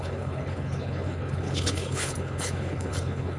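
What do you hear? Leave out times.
A steady low rumble with a few light clicks and ticks scattered through it.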